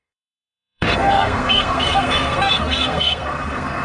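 Silence for the first second, then busy street traffic cuts in: running car engines, a car horn tooting over and over in short blasts, and the chatter of people.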